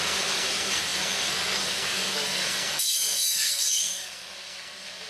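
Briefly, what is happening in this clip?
Loaded railroad tank cars of a freight train rolling past close by: a loud, steady rumble and hiss of steel wheels on rail.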